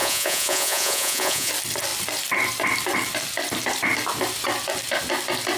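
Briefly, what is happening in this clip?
Food frying in a pan or wok.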